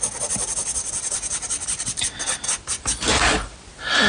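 Pencil shading on sketchbook paper: faint, quick, repeated scratchy strokes, a little louder about three seconds in.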